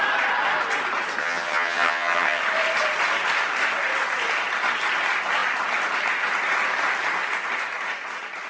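Live audience applauding steadily, a dense patter of many hands clapping, dying away near the end.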